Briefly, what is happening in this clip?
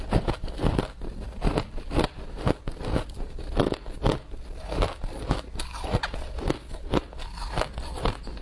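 A person biting and chewing ice, close up.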